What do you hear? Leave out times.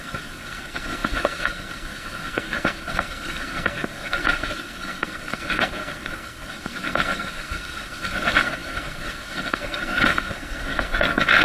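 Mountain bike rattling and clattering as it rolls over a rough, leaf-strewn dirt trail, with irregular sharp knocks from the bike over a steady rolling noise.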